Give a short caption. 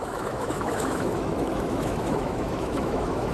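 Shallow seawater splashing and sloshing close to the microphone as a child swims through it.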